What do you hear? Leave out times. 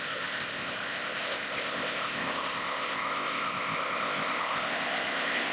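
John Deere tractor running under load while pulling a Claas Liner 1750 twin-rotor hay rake, its tines sweeping cut alfalfa into a windrow.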